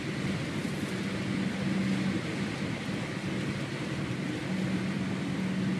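Cabin noise inside a 2003 BMW E39 540i cruising at about 105 mph: steady road and wind noise with a low, even hum from the car that swells and fades a few times.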